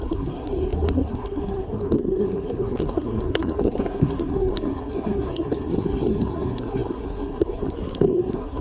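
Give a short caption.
Muffled, steady underwater rumble recorded by a camera below the surface, with scattered faint clicks.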